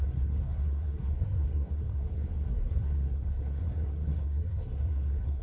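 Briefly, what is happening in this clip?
Passenger train in motion: a loud, steady low rumble.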